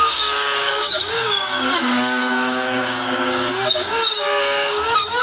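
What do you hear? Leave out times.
Makita trim router on a benchtop CNC machine cutting a deep offset pocket in wood with a large roughing bit, at speed setting 5. Its pitched motor whine holds steady.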